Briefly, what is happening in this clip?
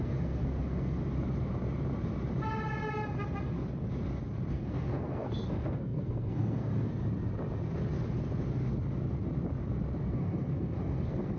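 Motorbike engine running steadily while riding, with wind and road noise.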